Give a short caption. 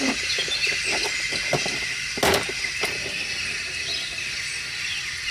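A few scattered sharp clicks and taps.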